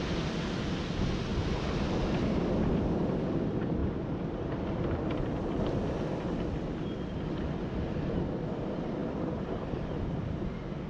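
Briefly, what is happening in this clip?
Ocean surf breaking and washing up a beach of rounded cobbles, with wind on the microphone.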